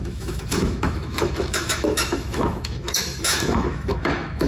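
Plastic headlight housing being handled and pushed into its opening in a pickup's front end: irregular plastic clicks and knocks.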